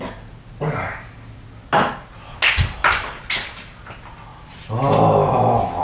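Ping pong ball landing with a sharp click and bouncing about four more times on the beer pong table. A man's voice follows near the end.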